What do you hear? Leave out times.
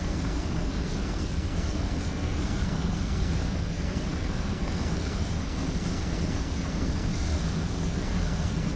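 Paint booth air handling running steadily, with the hiss of a compressed-air spray gun cutting in and out as the trigger is pulled.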